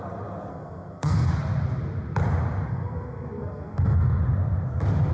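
A football kicked and bouncing during a football-tennis rally in a sports hall: four sharp thuds about a second apart, starting about a second in, the loudest just past the middle, each ringing on in the hall's echo.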